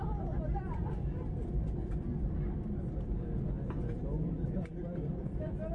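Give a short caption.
Heavy, steady low rumble inside an Airbus A320 cabin as the airliner rolls on the wet ground after landing.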